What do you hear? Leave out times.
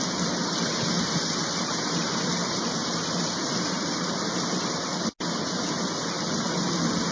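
Steady hiss of heavy rain falling.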